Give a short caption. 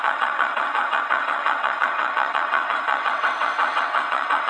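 Model diesel switcher locomotive, Pennsylvania Railroad No. 9249, its sound decoder playing a diesel engine's running sound through a tiny onboard speaker as it creeps along the track: a steady, fast, even pulse with no deep bass.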